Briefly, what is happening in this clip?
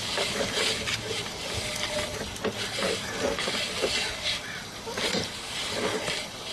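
Sewer inspection camera being pushed along the pipe.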